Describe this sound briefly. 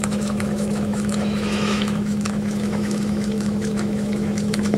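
Bichon Frise mother dog licking her newborn puppy clean: soft, wet licking and small mouth clicks over a steady low hum.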